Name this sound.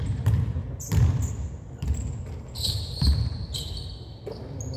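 basketball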